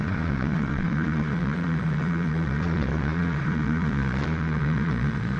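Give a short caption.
Williams FW29 Formula 1 car's engine running at low revs as the car rolls slowly, heard from the cockpit.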